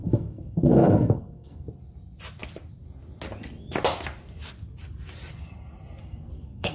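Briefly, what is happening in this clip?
Clunks and knocks of a golf cart wheel being handled and fitted onto its hub.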